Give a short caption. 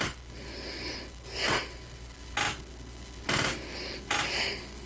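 Sharp single clicks or taps, about ten of them at uneven spacing.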